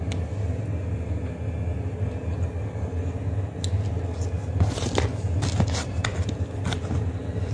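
Short crackling and scraping noises as a cheesy pizza slice is pulled apart and lifted off a cardboard pizza box, bunched together in the middle of the stretch, over a steady low hum.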